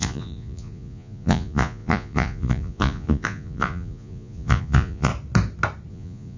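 Silicone pop-it fidget toy bubbles being pushed in by fingertip, giving quick runs of sharp little pops, several in a row each time, in three bursts.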